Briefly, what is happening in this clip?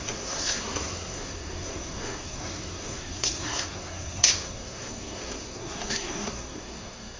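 A steel spoon stirs and scrapes sliced onions and chopped tomatoes frying in oil in an aluminium pressure cooker, the sauté stage of a curry base. Three sharp clinks of the spoon against the pot.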